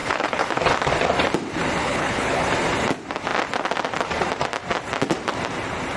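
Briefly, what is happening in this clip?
Aerial fireworks display: a dense, continuous run of bangs from bursting shells.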